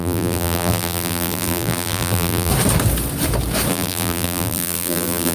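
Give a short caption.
Cardboard boxes scraping and shifting.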